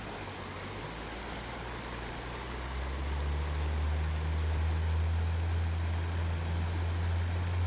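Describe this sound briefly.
Shallow trout creek rushing steadily over rocks.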